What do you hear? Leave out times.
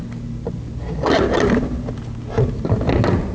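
Laser tracker being set down and seated on its mandrel mount.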